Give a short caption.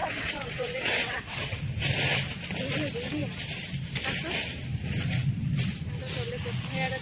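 Leafy cut branches and dry fallen leaves rustling and crackling as they are handled, in short irregular bursts.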